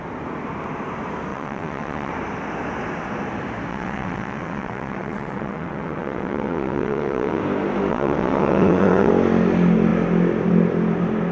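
A road vehicle's engine over steady background noise, growing louder from about halfway, its pitch rising and then easing as it peaks near the end.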